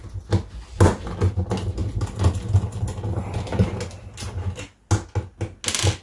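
Screwdriver backing the case screws out of an Apple II floppy drive's metal housing: a run of small clicks and ticks, with one sharp click about half a second in and a short rattle near the end.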